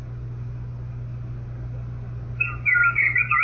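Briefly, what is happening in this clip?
Ham transceiver receive audio on 10-metre sideband: a steady low hum under faint band noise.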